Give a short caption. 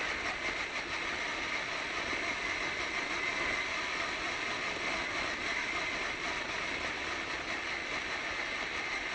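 RC truck driving on a dirt road, its motor and gears whining steadily over the rumble of the tyres on loose dirt.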